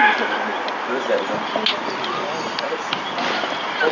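Outdoor youth football match: faint voices of players and onlookers over a low background, with one sharp kick of the football just under two seconds in and a few softer touches.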